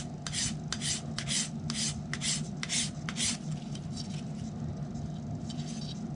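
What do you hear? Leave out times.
Edge of a phenolic countertop-laminate wing template being worked down by hand with an abrasive tool. It comes as runs of quick short strokes.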